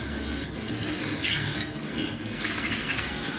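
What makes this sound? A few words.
birds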